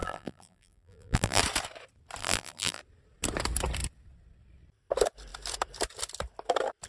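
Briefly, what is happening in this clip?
A car tyre rolling over and crushing objects one after another: aluminium drink cans crunching and splitting, water balloons bursting, hard plastic pieces cracking. The crackling comes in a string of short bursts that cut off abruptly between clips.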